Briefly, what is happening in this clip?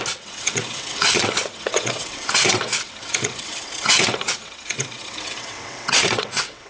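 Bottle corking machine cycling steadily.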